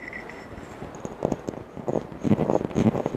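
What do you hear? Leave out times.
Fingernails tapping and scratching on a glass jam jar of soil, the glass giving a faint repeated ring.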